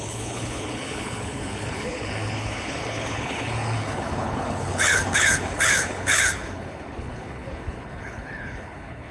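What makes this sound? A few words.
crow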